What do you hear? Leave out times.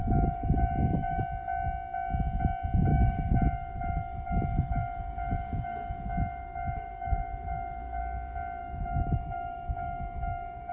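Level crossing warning alarm sounding steadily as a Yoro Railway electric train approaches the station, over a gusty low rumble.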